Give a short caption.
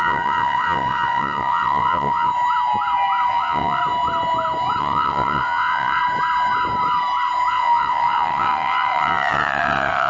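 Emergency sirens heard from inside a responding fire engine's cab.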